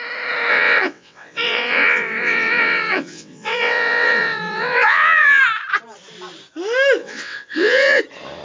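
An injured man crying out in pain while his wounded leg is being cleaned and dressed. First come three long, held wails of "aah", then short cries that rise and fall in pitch, about one a second near the end.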